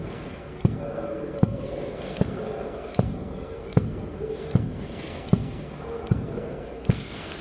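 Bass drum pedal working with no foot on it, its felt beater knocking against a wall in a steady beat, about one knock every three-quarters of a second.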